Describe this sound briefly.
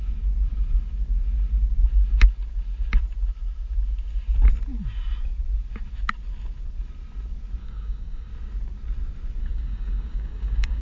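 Onewheel XR+ rolling fast along a dirt forest trail: a steady low rumble from the ride, broken by scattered sharp clicks and knocks as the board runs over the trail.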